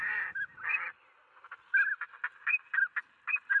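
Ducks calling: a string of short, high notes, several each second, that runs on after a denser burst of calls in the first second.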